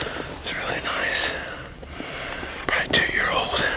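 Whispered speech: people talking in hushed voices, with sharp hissing consonants.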